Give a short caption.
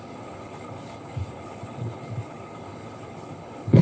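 Microphone handling noise over a faint steady background.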